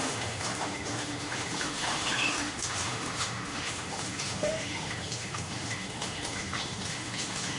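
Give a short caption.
Water pouring steadily from above and splashing through a wire budgie cage, a continuous splashing hiss.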